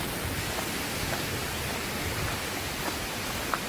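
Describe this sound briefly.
Steady rushing of a stream flowing beside the lane, with a few faint footsteps on the wet tarmac.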